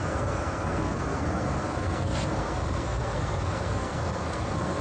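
Amtrak Hiawatha passenger coach rolling on the rails, heard from inside the car as a steady low rumble of wheels and running gear. A single faint tick about two and a half seconds in.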